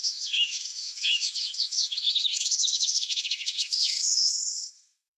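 Small birds singing, with quick, repeated chirps and twittering over a steady high insect buzz. The sound cuts off abruptly about five seconds in.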